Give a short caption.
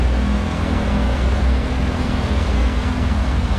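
Fountain jets splashing steadily into the basin, an even rushing noise over a heavy low rumble.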